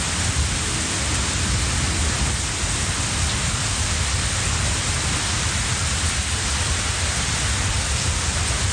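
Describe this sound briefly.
Typhoon wind blowing strongly and steadily: a constant deep rumble under a loud hiss, with no separate gusts standing out.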